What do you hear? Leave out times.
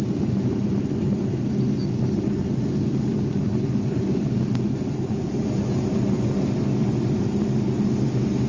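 Steady low drone of an airliner in flight, engines and airflow heard from inside the cabin through a mobile phone's microphone, with several steady low hums in it.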